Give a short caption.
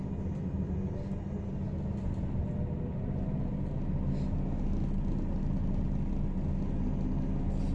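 Inside a moving MAZ-103T trolleybus: a steady low hum and rumble of the running trolleybus.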